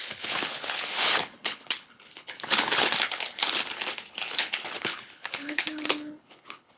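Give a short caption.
Paper donut bag crinkling and rustling as it is handled and opened, with the paper sleeve of a donut rustling.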